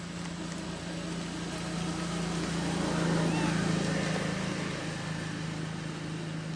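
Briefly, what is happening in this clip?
A motor vehicle passing nearby.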